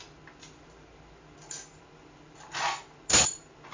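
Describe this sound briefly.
Metal objects being handled.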